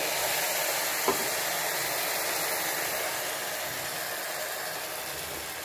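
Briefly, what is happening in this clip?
Hot oil sizzling in a pressure cooker pot.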